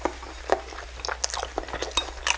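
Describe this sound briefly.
Close-miked eating sounds: wet chewing of spicy instant noodles.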